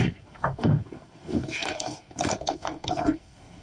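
A plastic jug of liquid being shaken by hand, with the liquid sloshing and the plastic knocking in a string of irregular strokes.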